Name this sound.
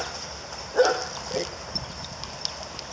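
dog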